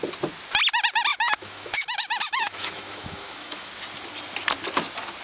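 Squeaky plush dog toy squeezed rapidly, in two bursts of quick high squeaks of under a second each, about a second apart.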